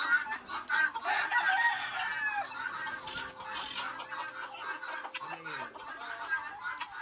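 Many caged gamecock roosters clucking and crowing at once, a dense chorus of overlapping calls.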